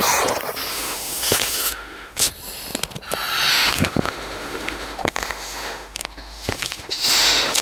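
A child blowing up a balloon: several long puffs of breath into it, with a few sharp clicks and knocks from handling the balloon and phone.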